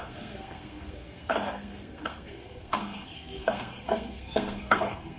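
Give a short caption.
A spatula stirring and scraping boiled jackfruit pieces through a thick, dry spice masala in a metal pot, with no water added.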